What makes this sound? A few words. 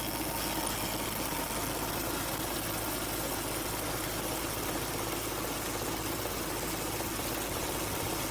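engine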